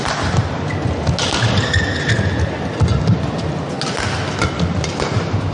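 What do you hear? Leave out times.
Badminton rally.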